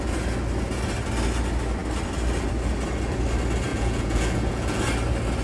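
Steady low machinery hum with a faint hiss of moving air, as of building HVAC equipment running, with no distinct click or start-up.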